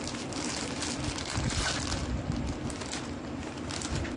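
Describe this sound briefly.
Foil-lined plastic wrapper of a wafer biscuit pack crinkling and rustling as it is torn and peeled open by hand.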